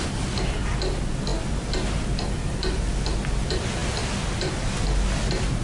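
Clock ticking faintly and evenly, about two ticks a second, in a quiet room.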